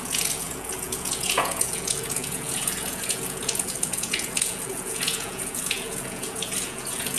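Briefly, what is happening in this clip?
Tap water running steadily and splashing during a pet parakeet's bath in its metal cage.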